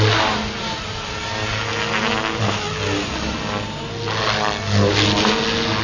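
Compass Warp 360 electric RC helicopter with Pro 3D rotor blades flying, its rotor whir and motor whine rising and falling in pitch as it maneuvers and passes by. It is loudest right at the start and again about four and a half seconds in.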